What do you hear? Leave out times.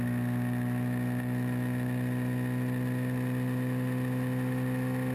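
Suzuki VX800 V-twin engine cruising at a steady motorway speed, heard close through a bike-mounted camera.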